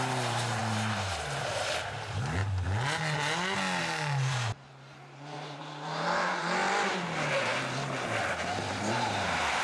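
Rally car engines at high revs on a snowy stage. The Skoda hatchback's engine holds steady, then its revs drop and flick up and down several times as it goes through a corner. After a sudden cut about halfway through, a second rally car's engine comes in quieter, then rises and wavers as the car approaches.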